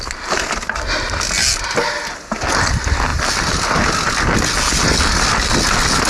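Mountain bike clattering and rattling down a steep, rutted trail, with irregular knocks and clicks over a steady low rumble.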